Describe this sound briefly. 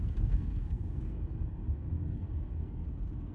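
Steady low rumble of a car's engine and tyres, heard from inside the cabin while driving at town speed.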